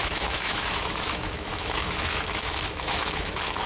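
Plastic packaging crinkling in irregular rustles as small plastic bags of diamond-painting drills are handled.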